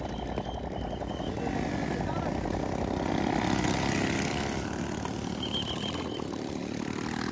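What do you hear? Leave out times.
Several motorcycle engines running close by, steady and loud, with men's voices shouting over them.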